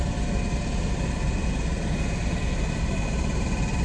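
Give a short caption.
Car engine idling, a steady low rumble heard from inside the car.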